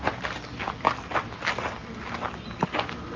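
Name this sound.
footsteps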